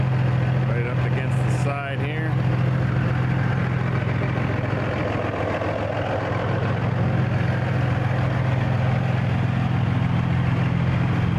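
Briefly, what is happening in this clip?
Semi truck's diesel engine idling steadily.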